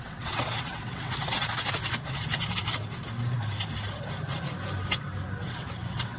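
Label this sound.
cloth wiping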